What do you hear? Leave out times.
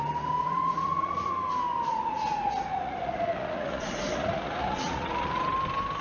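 Hungarian police vehicle sirens sounding as a column of police cars drives past.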